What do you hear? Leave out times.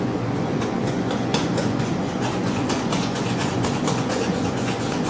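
A mixing utensil ticking against a glass bowl as thin batter is stirred by hand.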